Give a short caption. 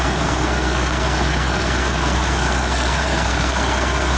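Tamgo S7000 combine harvester running under load while cutting and threshing rice, its Hino J08C 260 hp diesel engine running steadily.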